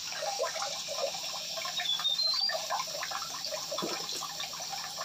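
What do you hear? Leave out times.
Water trickling and splashing lightly.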